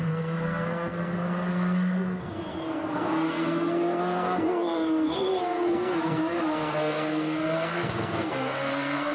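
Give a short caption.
Rally car engine at full race pace, revving hard and falling back with each gear change, its pitch rising and dropping again and again. Tyres squeal through a tight hairpin.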